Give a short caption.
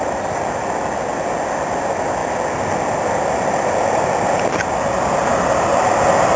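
SNCF BB 26000 electric locomotive hauling a Téoz passenger train running through a station at speed. The steady rush of wheels on rail grows louder as the train comes up.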